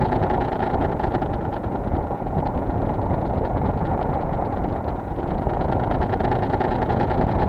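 Motorcycle engine running steadily while cruising at about 50 km/h, mixed with wind and road noise, picked up by a camera suction-mounted on the bike's front.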